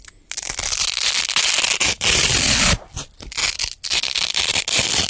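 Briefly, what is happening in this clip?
Hook-and-loop (Velcro) pads peeled apart close to the microphone, over and over.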